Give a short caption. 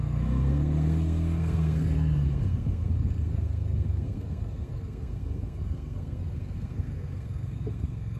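Small engine of an open off-road vehicle running steadily as it drives over a dirt track.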